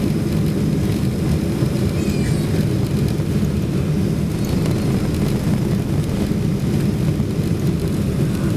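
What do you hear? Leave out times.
Cabin noise of a Boeing 747-400 on its takeoff roll: its Pratt & Whitney PW4056 engines at takeoff thrust, heard as a loud, steady low rumble.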